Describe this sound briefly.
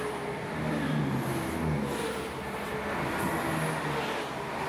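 Chiltern Railways Class 168 diesel multiple unit pulling away from the platform close by, its underfloor diesel engines revving with notes that rise in pitch again and again as the carriages pass.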